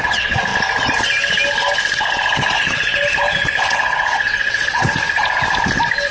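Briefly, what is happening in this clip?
Rainforest ambience.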